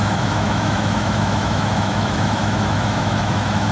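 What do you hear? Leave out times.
Engine of a mobile brick-laying machine running steadily, a constant low hum without change in pitch.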